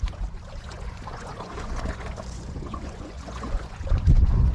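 Water splashing and trickling, with a low rumble of wind on the microphone that grows louder near the end.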